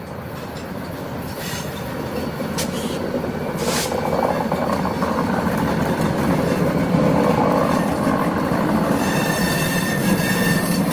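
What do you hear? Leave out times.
Grand Elk Railroad diesel freight train passing.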